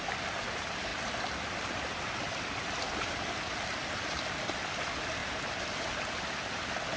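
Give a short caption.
Water rushing and swirling steadily down a whirlpool vortex.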